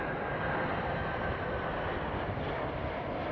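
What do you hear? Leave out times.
Boeing 747 freighter's four jet engines on final approach, passing low.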